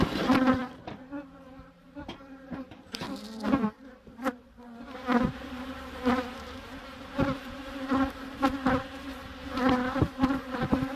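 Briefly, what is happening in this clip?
Honeybees buzzing at an open hive: a steady hum from the colony, broken by many short sharp knocks and bumps close to the microphone, which are the loudest sounds.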